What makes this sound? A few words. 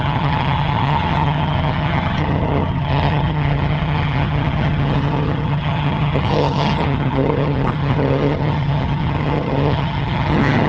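motorcycle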